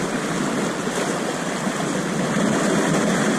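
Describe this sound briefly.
Sea water washing and fizzing against shoreline rocks, a steady rushing of water.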